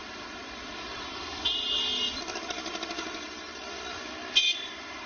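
Street traffic noise with two vehicle horn honks: one about half a second long, about two seconds in, and a shorter, sharper one near the end. A quick run of ticks follows the first honk.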